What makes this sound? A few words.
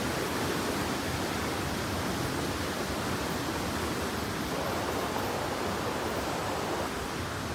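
stream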